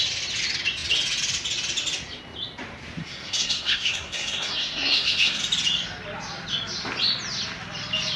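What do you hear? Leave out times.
Sparrow nestlings begging for food, giving high-pitched cheeps in repeated bouts as the parent feeds them.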